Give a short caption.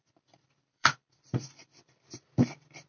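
Wooden rolling pin rolling and knocking on a round wooden board while thin flour dough is rolled out, with faint rubbing of the dough sheet between strokes.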